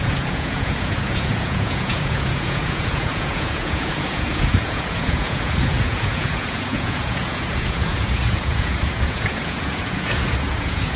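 Steady rain falling, an even hiss with a few faint drips now and then.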